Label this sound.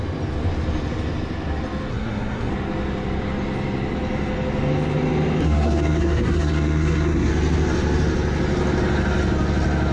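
engine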